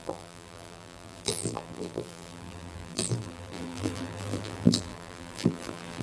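Plastic gear-oil bottle squeezed by hand with its nozzle in a transfer case filler hole: wet squelches of oil being forced in and crackles of the flexing plastic, several sharp squeezes about a second apart, twice with a brief high squeak.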